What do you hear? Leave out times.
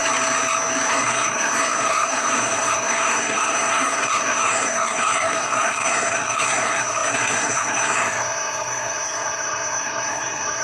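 Metal lathe running with a steady motor whine while an internal threading tool cuts an Acme thread inside a bronze leadscrew nut, a scraping cutting noise on top.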